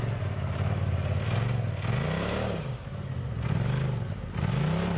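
Polaris RZR side-by-side's engine under load as it crawls over rocks. The engine note holds for about two seconds, then revs up and down four times in quick throttle blips.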